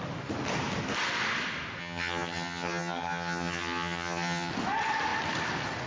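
Roller hockey in play: skate wheels rolling across the court floor, with repeated thumps and sharp knocks from sticks striking the puck and the floor, echoing in the hall.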